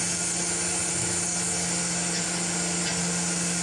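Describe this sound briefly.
CNC machine milling brass: a steady mix of spindle and cutting whine with several held tones.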